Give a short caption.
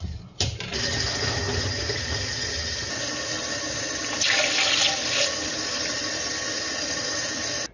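A few knocks.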